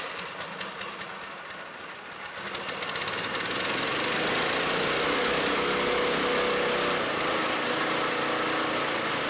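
Small single-cylinder gasoline engine of a mobile milking machine, pull-started with its recoil rope. It catches at once and runs with a fast, rough firing, then speeds up about two and a half seconds in to a steady, louder run as the throttle is opened.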